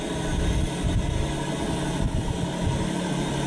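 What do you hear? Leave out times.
1:6 scale radio-controlled T-34 tank models driving, with a steady engine-like drone and a higher whine over the uneven clatter and rumble of the tracks.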